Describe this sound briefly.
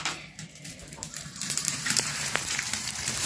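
Beaten egg and masala omelette mixture sizzling on a hot iron tava (flat griddle) as it is poured and spreads.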